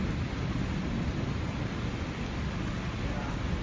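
Heavy rain and floodwater rushing down a flooded street: a steady, unbroken wash of water noise.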